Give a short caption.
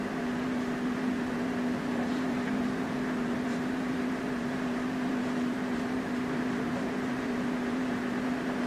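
Steady low hum of two constant tones over a soft hiss of room noise.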